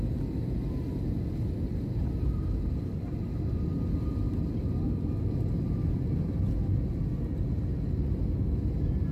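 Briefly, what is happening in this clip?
Airliner cabin noise during the final approach and landing: a steady, loud low rumble of the jet engines and airflow heard from a seat by the wing.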